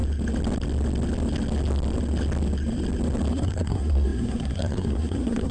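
Steady low rumble of wind buffeting and tyre rolling noise picked up by a camera mounted on a downhill mountain bike as it runs down a dirt trail.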